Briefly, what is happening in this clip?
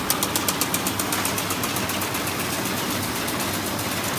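High-speed candy flow-wrapping machine with a turntable feeder running.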